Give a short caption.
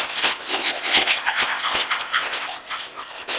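A dog rummaging in a bag of chips.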